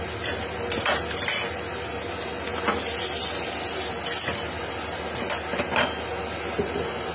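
Spoon scraping and scooping the flesh out of an apple mango half held in the hand: a handful of short, irregular scrapes and clicks, with eating sounds in between.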